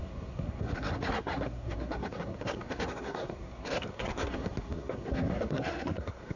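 Irregular scratching and rustling with scattered light clicks as things are handled on a workbench, with a louder rustle near the end.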